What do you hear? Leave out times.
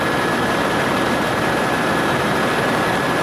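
Tour helicopter in flight, heard from on board: a steady, even drone of engine and rotor noise with a steady high whine above it.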